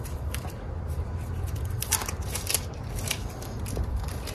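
Handling a new roll of EVA handlebar tape: a few soft rustles and light clicks as the tape is turned over and unrolled, over a low steady rumble.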